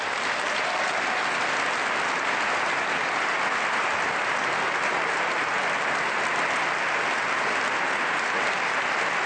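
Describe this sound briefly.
Concert audience applauding.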